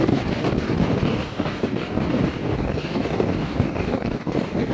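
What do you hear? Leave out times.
Steady wind rush over the microphone of a camera riding on a moving motorcycle, with the bike's engine and road noise underneath.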